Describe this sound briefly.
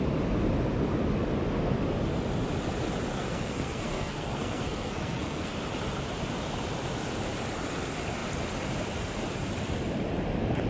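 Rain-swollen stream rushing over a rocky ford and cascading down, a loud, steady rush of water.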